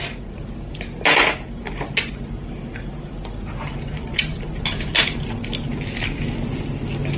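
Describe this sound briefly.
Small sea-snail shells and a toothpick clicking and clattering against each other and the metal tray as the snails are picked up and picked at, in irregular sharp clicks.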